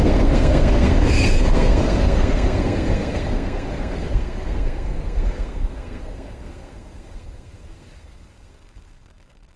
Balhannah Railway Station - Balhannah Freight Train
Freight Train from Melbourne Victoria about one hour from Adelaide, South Australia
Recorded with two Schoeps CCM4Lg in ORTF configuration inside a Schoeps/Rycote stereo blimp directly into a Sound Devices 702 CF Recorder
Recorded at 10:50am on 19 March 2010